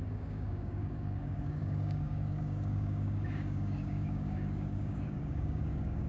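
Supercharged 6.2-litre Hemi V8 of a modified Ram TRX pickup idling in a steady low drone while staged at the drag strip starting line, its low note shifting slightly about five seconds in.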